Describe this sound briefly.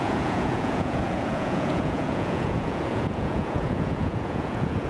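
Sea surf washing up over wet sand, a steady rushing wash, with wind buffeting the microphone.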